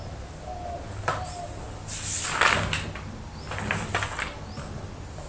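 A book page being turned, a papery rustle about two seconds in, with a few soft clicks of paper handling about a second later. Small birds chirp faintly in the background.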